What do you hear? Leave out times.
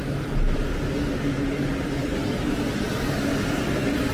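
Outdoor shopping-street ambience.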